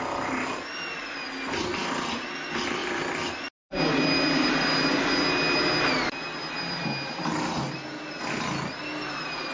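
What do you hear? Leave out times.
Electric demolition hammer chipping into a hard concrete floor, running in long stretches with short pauses between them, its pitch sagging and recovering as it bites.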